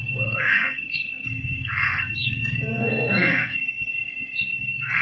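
Small birds chirping, short calls about once a second, over a constant high whine and a low steady hum.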